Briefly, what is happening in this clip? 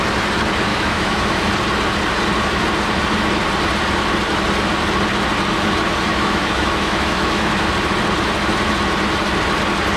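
Home-built micro-hydro power plant running: water driving the turbine in its housing and a belt spinning the pulley of the generator, making a loud, steady whirring rush with a faint hum.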